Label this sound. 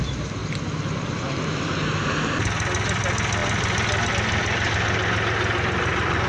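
car engine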